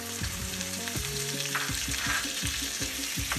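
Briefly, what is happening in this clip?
Diced onions sizzling in hot oil in a wok, with a wooden spatula scraping and stirring against the pan.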